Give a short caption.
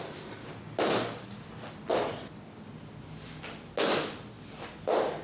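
Sneakered feet landing on the floor with each jump of plyo jacks (squat jumping jacks).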